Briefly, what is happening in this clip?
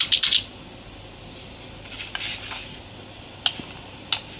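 Typing on a computer keyboard.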